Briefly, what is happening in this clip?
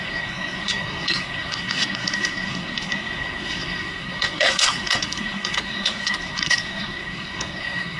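Scattered light clicks and clinks of small hard objects knocking together.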